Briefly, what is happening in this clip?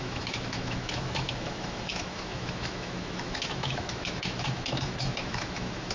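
Computer keyboard typing: irregular clicking keystrokes as a file name is typed, over a steady low hum.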